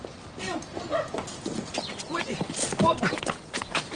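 A man's wordless vocal protests from under a blanket pulled over his head, mixed with a few knocks and scuffs, the loudest about three seconds in.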